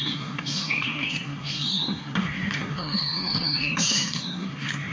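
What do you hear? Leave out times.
Close-up chewing of peanuts and hard-boiled egg, with many small crunches and mouth clicks, over a steady low hum.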